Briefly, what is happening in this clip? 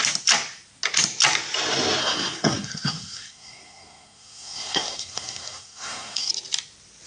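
Irregular sharp plastic clicks, knocks and rustling as the yellow air filter of a Husqvarna 445 II chainsaw is handled, lifted away and fitted back over the carburettor, with the parts around the choke lever worked by hand.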